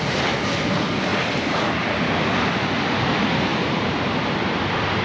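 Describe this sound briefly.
The four jet engines of a Boeing 747-400F freighter as it lands and rolls out on the runway: a steady, loud engine roar, with a high whine that slides slightly lower in pitch as the aircraft passes.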